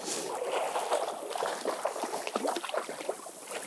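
River water splashing and sloshing around a landing net with small irregular splashes, as a hooked brook trout thrashes at the surface while being netted.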